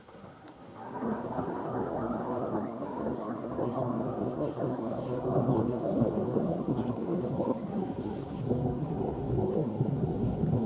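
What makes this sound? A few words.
thunder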